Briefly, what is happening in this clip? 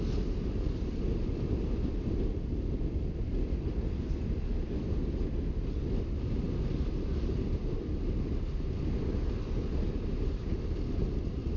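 Steady low rumble of a BMW F 700 GS motorcycle riding along, its parallel-twin engine mixed with wind on the helmet-camera microphone.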